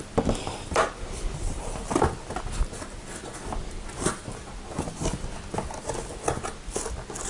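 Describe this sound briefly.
Packaging being handled: scattered rustles, crinkles and light clicks.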